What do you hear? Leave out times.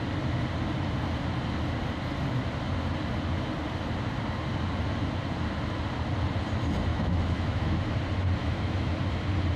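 AirTrain JFK people-mover car running along its track, heard from inside the car: a steady rumble of wheels and drive.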